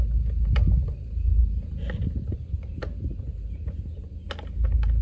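Scattered clicks and light knocks as the air cleaner cover is pressed and worked onto its gasket on a Harley-Davidson 114 engine, a fit that is not seating right. A low rumble comes and goes underneath.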